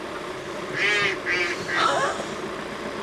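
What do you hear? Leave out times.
A flock of ducks quacking on and around a road.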